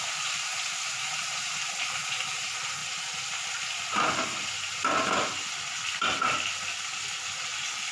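Tomato, green chilli and spice masala sizzling steadily in hot mustard oil in a steel kadai, freshly dosed with turmeric, chilli powder, salt and sugar. About halfway through, a steel spatula scrapes and stirs it in four or five short strokes.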